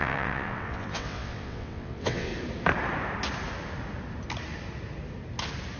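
Sharp, echoing stamps and knocks from a navy honor guard's drill, about seven at uneven intervals. The loudest comes just after the start and another strong one about two and a half seconds in, each ringing on in the hall.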